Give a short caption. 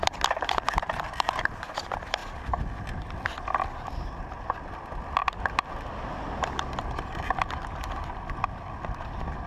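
Bicycle riding over asphalt, with irregular clicks and knocks from the bike rattling, over a low wind rumble on the microphone.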